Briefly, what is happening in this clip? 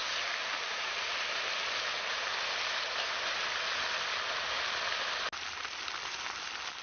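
Pieces of hen sizzling in hot oil in a large metal pot over a wood fire, a steady dense frying hiss as the meat sears and browns. It is the sizzle a cook wants to hear at this stage.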